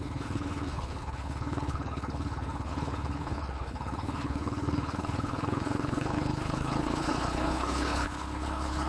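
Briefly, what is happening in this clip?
Royal Enfield Classic 350's single-cylinder engine running steadily as the motorcycle rides along a loose sandy track.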